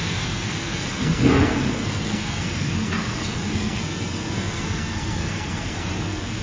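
Steady din of woodworking factory machinery and dust extraction, with a brief louder clatter about a second in.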